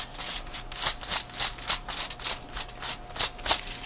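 Tint brush stroking lightener onto a hair section laid on aluminium foil, in a quick even run of about four to five brush strokes a second that dies away shortly before the end.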